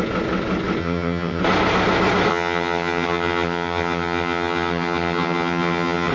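Narrowboat's diesel engine running steadily at cruising speed, a low, even chugging that gets a little louder about one and a half seconds in.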